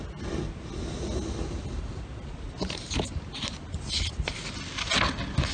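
Rollerball pen drawing lines on a paper worksheet, faint at first. From about halfway there are scratchy rustles of paper being handled and slid across the table, the loudest a little after four and a half seconds in.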